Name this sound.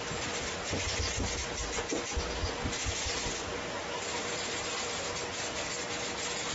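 charcoal drawing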